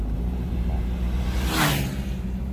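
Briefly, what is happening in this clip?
Car driving on a paved road, heard from inside the cabin: a steady low engine and road rumble.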